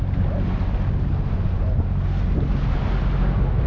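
Canal tour boat's motor running with a steady low hum, over the rush of the wake along the hull and wind buffeting the microphone.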